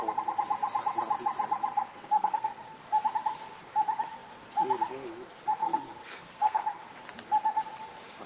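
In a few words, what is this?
bird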